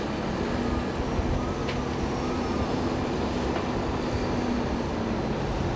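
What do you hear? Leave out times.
Steady low roar of a large blaze of burning buses and wooden pallets, mixed with fire engines running.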